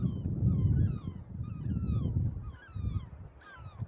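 Birds calling: many short calls, each falling in pitch, following one another in quick succession, over a low rumble.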